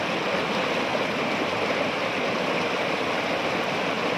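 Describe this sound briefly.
Rocky river rapids: water rushing and splashing over boulders in a steady, even rush.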